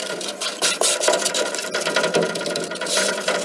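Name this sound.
carpet rubbing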